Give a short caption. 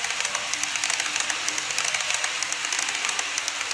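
Model electric trains, a TOMIX 103 series and a KATO E231 series, running over sectional track: a dense rapid clicking of wheels on the rails with a faint motor hum.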